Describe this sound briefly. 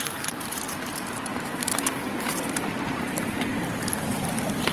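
Close, crunchy chewing of a grilled rice ball whose rice still has a hard, undercooked core: many small irregular crunches. The cooks put the hardness down to the rice being soaked too briefly before cooking.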